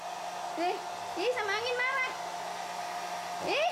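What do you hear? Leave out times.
Pitbull puppies whining in several short rising and falling cries, over a loud steady machine whir like a blower or fan.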